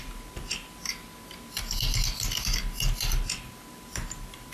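Computer keyboard typing: a short run of quiet keystrokes, thickest in the middle, as a filename is typed.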